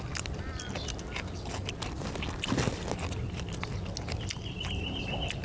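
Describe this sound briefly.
Close-up eating sounds of grilled sausages being bitten and chewed, with wet smacks and many sharp clicks scattered throughout.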